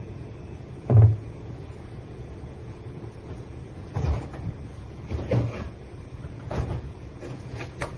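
Knocks and bumps of kitchen work: one loud thud about a second in, then four softer knocks spaced roughly a second apart.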